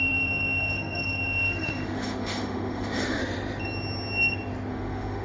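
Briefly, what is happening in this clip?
A hand-held non-contact voltage detector sounds a steady high-pitched tone as it is run along a vacuum-cleaner power cord, signalling live voltage on the cord.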